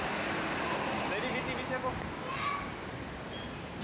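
Street noise: a steady rush of road traffic with faint distant voices. It cuts in abruptly after a brief silence at the start.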